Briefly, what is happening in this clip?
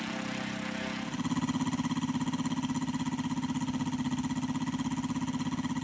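Homemade 100cc five-cylinder radial engine, built on a Saito FG60R3, running on a test stand and turning a 26×12 wooden propeller.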